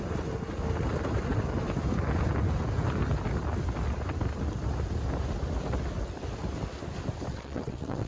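Heavy wind buffeting the microphone of a small boat out on choppy open water, a loud rumbling rush with the wash of the water underneath.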